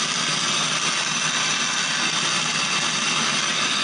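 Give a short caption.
Small hose-fed jeweler's gas torch burning with a steady hiss while preheating sterling silver beads on a soldering brick.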